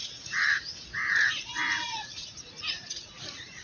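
A bird calling outdoors: a run of short, evenly spaced calls, about one every two-thirds of a second, that dies away after about two seconds.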